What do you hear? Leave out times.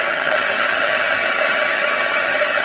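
Stampin' Up! heat tool running steadily, its fan blowing a constant rush of air with a faint steady whine, held over freshly stamped white craft ink to dry it.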